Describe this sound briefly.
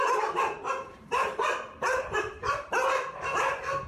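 Kennelled Thai Ridgeback dogs barking over and over in quick, sharp barks.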